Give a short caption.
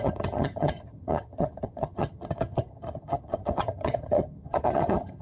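Hands squeezing and rubbing filled latex balloons.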